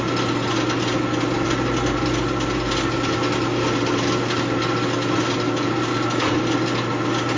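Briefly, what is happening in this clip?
1960s Delta Rockwell floor drill press running steadily with a constant motor hum while its bit bores tuner holes in a wooden headstock, with a few sharp clicks along the way. A little rattle comes from a cover on the head, not from the bearings.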